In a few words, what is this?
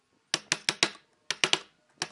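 mallet and chisel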